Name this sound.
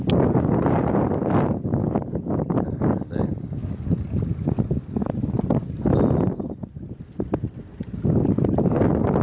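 wind noise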